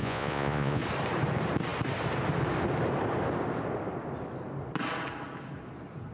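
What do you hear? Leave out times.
Cake fireworks firing.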